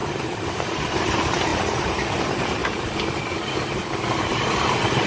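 Steady mechanical hum in the background, with a few faint metal clicks from an Allen wrench on the fuel-pump bolts.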